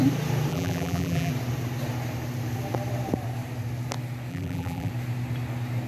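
A steady low machine hum, with three short sharp clicks a little past the middle.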